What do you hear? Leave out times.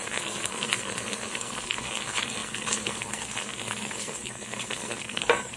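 Shrimp simmering in coconut-milk sauce in a pan: a steady bubbling sizzle.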